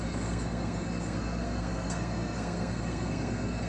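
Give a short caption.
Steady low machine hum from a coffee vending machine.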